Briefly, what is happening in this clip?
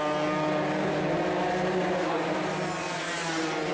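Suzuki Xipo (Satria 120) two-stroke racing motorcycles running hard around the track, a loud, steady high-revving engine note whose pitch wavers as the bikes go by.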